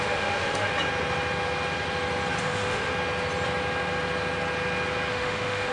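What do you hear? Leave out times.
Railway crane's engine running steadily, with constant whining tones over a low hum.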